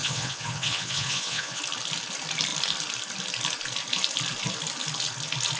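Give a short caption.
Bathtub faucet running, water pouring out in a steady, unbroken stream.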